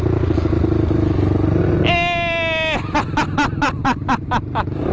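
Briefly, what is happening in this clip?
Sport ATV engine running under way, loud and steady, its pitch dipping and rising several times with the throttle.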